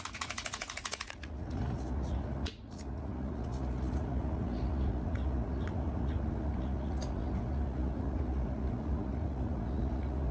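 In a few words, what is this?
paint bottle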